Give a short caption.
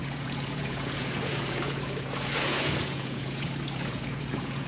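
Water running and washing over a rug being cleaned.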